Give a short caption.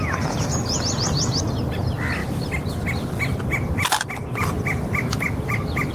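Sirkeer malkoha calling.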